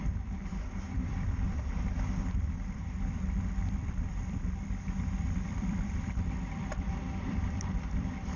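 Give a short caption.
Steady wind rumble on the microphone with road noise from a moving road bike, running without a break.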